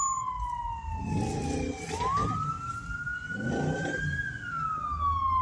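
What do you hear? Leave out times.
A siren wailing.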